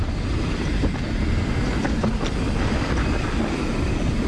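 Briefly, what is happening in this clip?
Mountain bike being ridden down a dirt trail: a steady rumble of tyres over rough ground with the bike's constant rattling and clattering over bumps.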